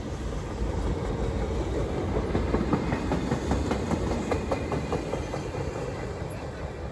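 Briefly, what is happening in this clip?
A CN intermodal freight train's empty well cars rolling past, wheels clicking over rail joints in a quick rhythm over a steady rumble.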